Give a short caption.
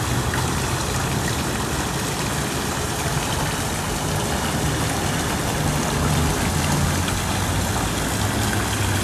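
Tiered park fountain running steadily: water jetting up and splashing down off the rim of the bowl into the basin, a constant rain-like rush with a low, uneven rumble underneath.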